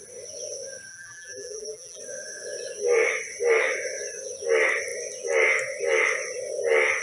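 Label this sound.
animal call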